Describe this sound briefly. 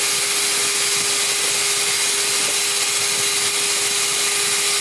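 Mondial Prática 400 W electric stand mixer running steadily, its beaters whipping eggs in the bowl, with a constant motor hum.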